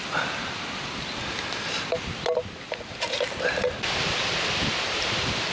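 Steady wind noise on the microphone, with a few light clicks and knocks about halfway through.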